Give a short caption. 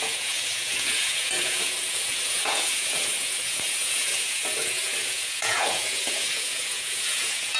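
Boiled cauliflower florets sizzling steadily in hot oil in a metal pan, with a steel ladle knocking and scraping against the pan at irregular intervals as they are stirred.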